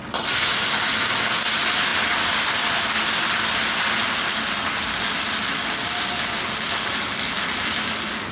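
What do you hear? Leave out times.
Robotic MIG/MAG welding arc from a Motoman torch fed by a Fronius TPS 4000 power source.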